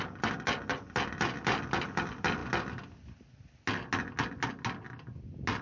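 Flat metal chisel scraping and chipping rust and old paint off a rusty metal relief panel in quick short strokes, about five a second. The strokes pause for about a second just after the middle, then resume.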